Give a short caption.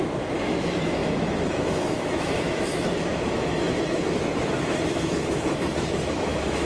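Freight cars of a mixed freight train (covered hoppers, autoracks and boxcars) rolling steadily past close by, their steel wheels running over the rails in a loud, even rumble.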